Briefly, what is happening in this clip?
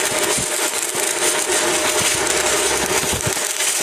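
Stick (SMAW) welding arc on 1.5 mm sheet steel, crackling steadily as the bead is run.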